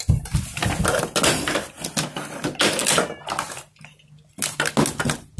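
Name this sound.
Lego bricks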